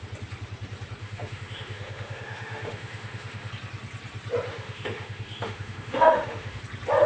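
Coconut milk boiling in a frying pan on a gas burner and being stirred with a spatula, with small scraping clicks against the pan: the milk is being cooked down into latik. A steady low pulsing hum runs underneath, and a few louder sounds come near the end.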